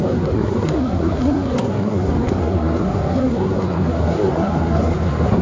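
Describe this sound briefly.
Steady low outdoor rumble.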